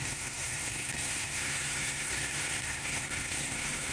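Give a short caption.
Cooked rice stir-fried in a metal kadai with hot oil and spices: a steady sizzle, with the spatula scraping and clicking against the pan.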